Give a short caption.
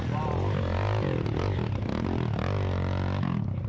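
Dirt bike engine running, its revs rising and falling as the rider works through the off-road course, with voices in the background.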